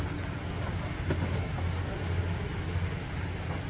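Fish and kebabs sizzling on a charcoal grill over a steady low hum, with a few faint crackles.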